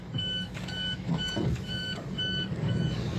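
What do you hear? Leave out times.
Steady low hum inside an ICE 4 carriage.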